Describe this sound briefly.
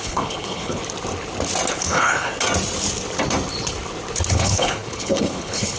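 Wood fire crackling and popping in a metal stove's firebox, with a few sharper knocks as a wooden stick shoves the burning logs.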